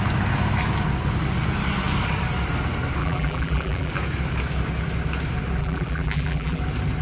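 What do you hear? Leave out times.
Pickup truck's engine running at low speed with a steady low rumble as it slowly backs a livestock trailer into a building.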